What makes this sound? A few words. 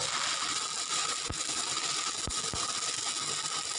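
welding arc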